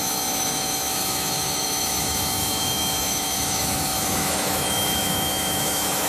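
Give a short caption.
Craftsman pressure washer running steadily, with a constant hum and whine under the hiss of its high-pressure water jet striking a car's paint and wheel.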